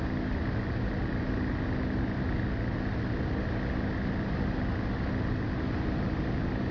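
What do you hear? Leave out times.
BMW R1250GS Adventure's boxer-twin engine running at a steady cruise, its pitch holding constant, under a steady rush of wind and road noise on a front-mounted action camera.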